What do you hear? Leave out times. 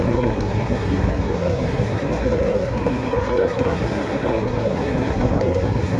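A loaded CSX manifest freight train's tank cars and gondolas rolling past close by: a steady, loud rumble and clatter of wheels on rail joints. A steady tone runs under the rumble throughout.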